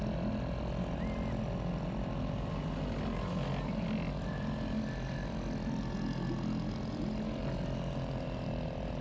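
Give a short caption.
Bumper boat's small engine running steadily at a constant pitch.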